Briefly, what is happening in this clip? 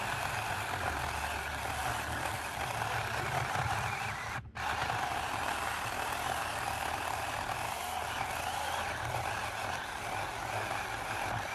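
Saker battery-powered mini chainsaw with a 4-inch bar running and cutting through a piece of wood about 3 inches thick.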